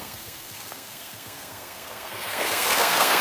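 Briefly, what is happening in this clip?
Small waves washing onto a sandy shore.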